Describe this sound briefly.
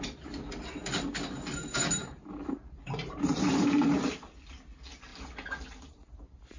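Central heating system water draining out of a Fernox Omega filter's drain-off into a plastic bucket, pouring and splashing.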